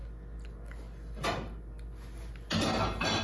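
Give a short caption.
Kitchen handling sounds on a wooden cutting board: a plastic cup and a silicone ice mold being moved and set down. There are two or three short scraping bursts.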